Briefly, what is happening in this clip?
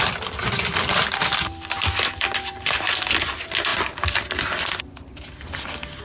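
Plastic cheese-slice packet crinkling and crackling as it is opened and a slice is peeled out.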